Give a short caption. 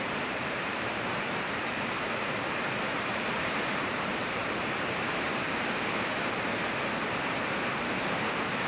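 Heavy rain falling on a roof and streaming off its edge: a steady, even hiss with no letup.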